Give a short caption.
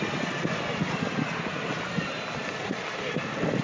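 Farm tractor's engine running steadily as it pulls up towing an open passenger trailer.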